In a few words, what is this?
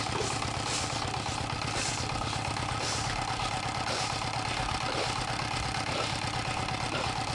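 sweeping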